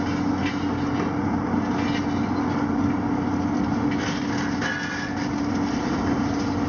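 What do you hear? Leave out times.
Heavy tracked demolition excavators working: diesel engines and hydraulics run steadily under a constant hum, while a demolition grapple crunches and pulls apart concrete and masonry, with scattered cracks and the clatter of falling rubble.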